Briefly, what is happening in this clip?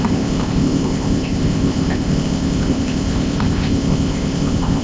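A steady low electrical hum from an unseen appliance runs throughout. Over it come a few faint small clicks and mouth sounds.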